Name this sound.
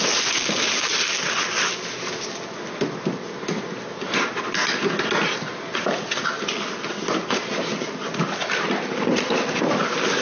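plastic wrap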